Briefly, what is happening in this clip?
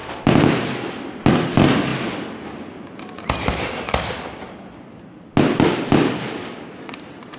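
Fireworks display.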